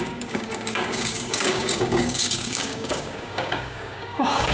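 Keys jangling and scraping in a front-door lock as it is unlocked, with scattered metallic clicks, then a heavy thump near the end.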